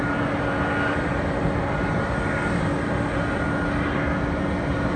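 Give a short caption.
Steady jet engine noise from airliners taxiing at idle: an even rumble with a constant low hum and a fainter steady whine above it.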